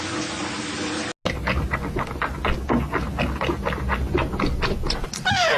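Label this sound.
kitten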